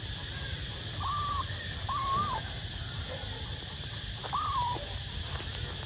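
Small kitten giving short, high mews while it gnaws at a piece of bread, three times, each a brief level cry that drops at the end. A steady low rumble of background noise sits underneath.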